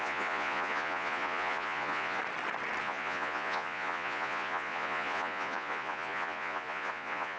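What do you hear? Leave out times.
A large audience applauding.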